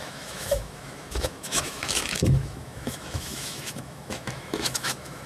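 Hands handling the contents of a freshly opened card-game box: light cardboard and paper rustling and small clicks, with one louder knock about two and a half seconds in.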